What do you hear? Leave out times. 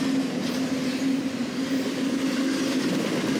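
Diesel-hauled intermodal freight train approaching and passing: the rumble grows.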